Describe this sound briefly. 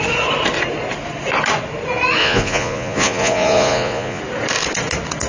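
Small plastic LEGO pieces clicking and snapping as they are pressed together and handled by hand.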